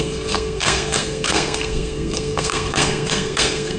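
Tarot cards being shuffled and handled, giving a run of irregular crisp card snaps and flicks, about a dozen over a few seconds.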